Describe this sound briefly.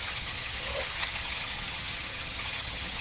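Shrimp sizzling as they fry in butter in a nonstick pan.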